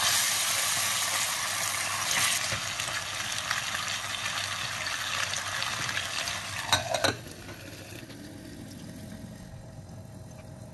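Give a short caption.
Raw fish steaks sizzling as they go into hot oil with fried garlic and shallots in a clay pot.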